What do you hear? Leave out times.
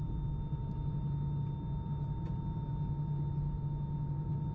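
Cabin rumble and engine hum of an Airbus A220 taxiing, heard from inside the cabin, with its Pratt & Whitney PW1500G geared turbofans running at low power and a steady whine above the rumble.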